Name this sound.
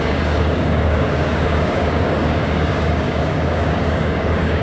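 jet airliner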